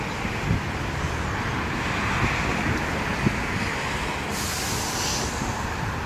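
Steady outdoor background noise: a low rumble under an even hiss, with a few faint knocks.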